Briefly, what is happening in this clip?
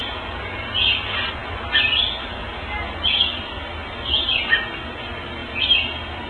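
Robins calling.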